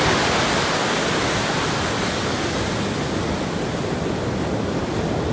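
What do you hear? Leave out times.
Ocean surf breaking and washing onto the beach, a steady rush, with wind buffeting the microphone.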